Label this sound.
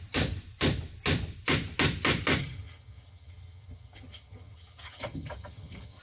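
striking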